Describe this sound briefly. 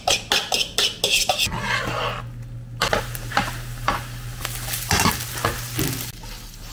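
A metal utensil stirring and scraping scrambled eggs in a nonstick frying pan, with quick taps and clicks against the pan.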